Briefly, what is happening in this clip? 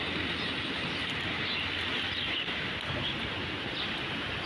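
Steady outdoor background noise with a low rumble, with a few faint short high chirps in the latter half.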